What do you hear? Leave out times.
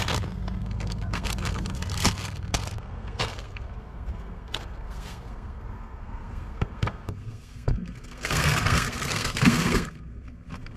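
Groceries being handled and packed into a car's portable fridge: plastic grocery bags rustling, with many knocks, thunks and scrapes of packages being set down and moved.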